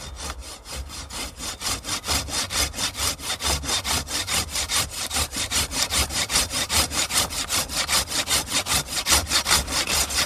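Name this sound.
hand saw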